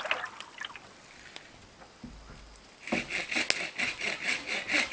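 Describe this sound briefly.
A paddle dipping and splashing in calm lake water.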